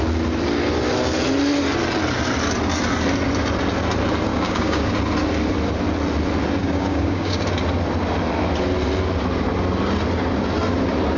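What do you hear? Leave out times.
A field of compact dirt-track race cars with their engines running, several overlapping engine notes rising and falling as the cars rev and pass.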